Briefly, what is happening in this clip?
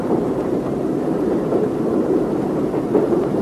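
Steady low rumble of a passenger train running, heard from inside a carriage.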